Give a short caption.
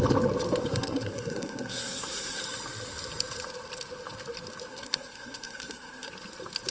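Scuba diver breathing through a regulator underwater.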